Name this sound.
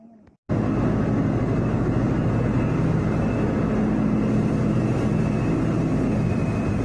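ship machinery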